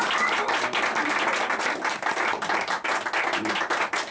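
A small audience applauding: many hands clapping densely and irregularly.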